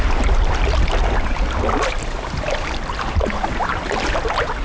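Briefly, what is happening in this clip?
Kayak paddle dipping and splashing in calm sea water, with small irregular lapping and trickling sounds of water around the boat.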